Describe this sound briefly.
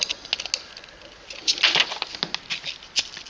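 Irregular small plastic clicks and scratchy scrapes from handling a toy robot at its battery compartment, where its LR44 button cells sit.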